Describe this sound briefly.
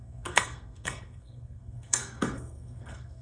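Tarot cards being handled on a table: about five sharp, separate taps and clicks.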